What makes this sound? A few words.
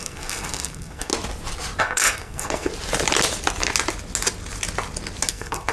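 tea packet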